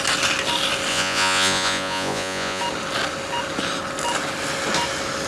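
Theatre patient monitor beeping steadily, a short beep about every three-quarters of half a second in time with the heartbeat, over a steady hum, with a few soft clicks of surgical handling.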